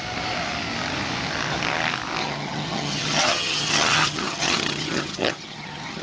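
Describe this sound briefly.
Motocross motorcycle engines revving on the track, rising and falling in pitch.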